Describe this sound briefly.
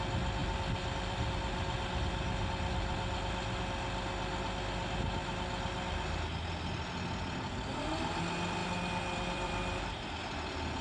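International MaxForce DT466 turbo diesel engine running steadily while the Altec boom is moved on its hydraulics, with a steady whine over the engine.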